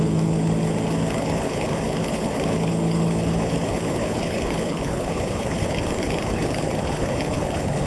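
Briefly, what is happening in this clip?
V-twin motorcycle engine running at highway speed, heard from the bike itself, under heavy wind rush.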